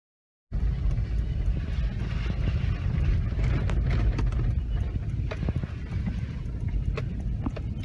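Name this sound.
car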